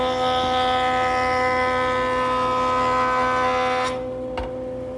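Power saw cutting through wood with a steady whine. The cut ends about four seconds in, leaving the motor humming on, and a single click follows shortly after.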